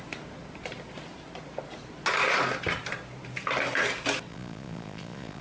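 The plastic lid of a large Kirkland Greek yogurt tub is pried up and pulled off: two spells of crinkly scraping and rustling, about two seconds in and again near four seconds, with a few light clicks before them.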